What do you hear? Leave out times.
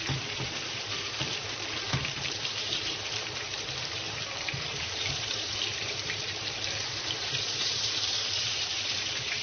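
Tomatoes frying in oil in a small pan: a steady sizzle with fine crackles.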